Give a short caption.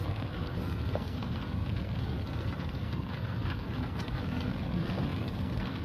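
Rain hitting a car's windshield and roof, heard from inside the cabin: a steady wash of rain with scattered small ticks of drops, over a low rumble.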